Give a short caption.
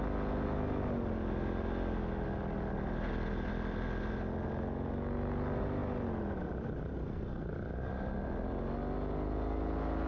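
Light aircraft engine running, its pitch falling and rising as the throttle is eased back and opened again, over a heavy low rumble.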